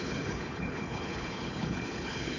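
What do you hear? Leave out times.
Norfolk Southern GE Dash 9-40CW diesel locomotives moving away along the track. Their engine drone and wheel rumble fade.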